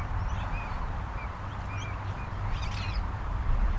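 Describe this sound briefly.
A golf ball struck cleanly off the turf with a 4-iron.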